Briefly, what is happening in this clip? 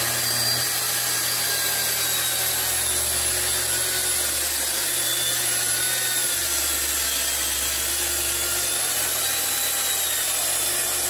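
Festool track saw ripping a long strip of 5/8-inch cabinet plywood along its guide rail, the motor running steadily under load through one long cut.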